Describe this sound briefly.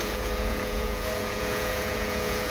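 HP LaserJet M1005 MFP laser printer running a test page: a steady motor hum as the sheet feeds through and out, with a few clicks.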